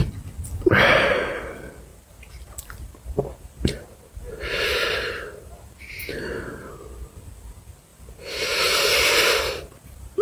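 A man breathing heavily after eating a large number of Carolina Reaper chillies: slow, long breaths in and out every second or two, to ride out the burn. A few faint clicks come in a lull about midway.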